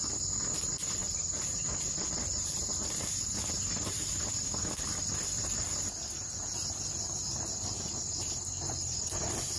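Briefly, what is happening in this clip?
Steady high-pitched insect chorus with a fine pulsing texture.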